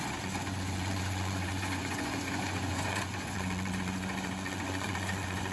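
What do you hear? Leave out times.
Kubota crawler rice combine harvester running steadily while it cuts and threshes rice: a continuous diesel engine drone under load with the mechanical clatter of the working header and thresher.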